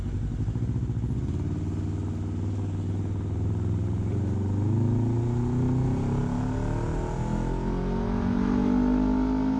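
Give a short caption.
Honda CBR250RR parallel-twin engine running through a Leovince LV One slip-on exhaust with its dB killer fitted, ridden at low speed. The engine note rises and falls repeatedly with the throttle.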